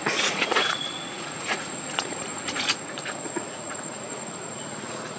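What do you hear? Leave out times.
Outdoor forest ambience: a steady, high insect drone with scattered sharp clicks and rustles.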